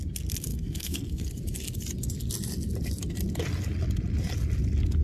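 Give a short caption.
Thin plastic wrapper on a disposable utensil crinkling and tearing as it is pulled open: a run of short, sharp crackles over a steady low rumble.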